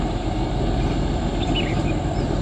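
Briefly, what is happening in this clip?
Low rumble of a Kalka–Shimla narrow-gauge train approaching, growing steadily louder, with small birds chirping now and then.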